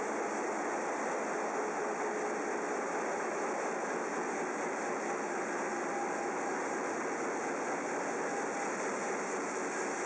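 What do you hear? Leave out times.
Large marine diesel engines running in a ship's engine room: a loud, steady, dense machinery noise with no breaks.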